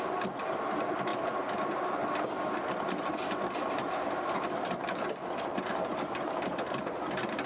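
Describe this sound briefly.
Yukarigaoka Line 1000-series rubber-tyred people mover running, heard inside an unpowered trailer car: a steady rumble with an even hum, and scattered knocks from the guideway.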